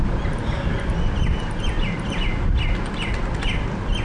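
A bird chirping a short falling note over and over, about three times a second, starting about half a second in, over the clicking of a computer keyboard being typed on.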